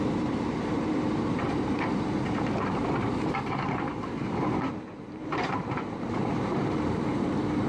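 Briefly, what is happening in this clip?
JCB 3DX backhoe loader's diesel engine running steadily under hydraulic load as the rear bucket digs into a stone pile, with occasional knocks of stone against the steel bucket.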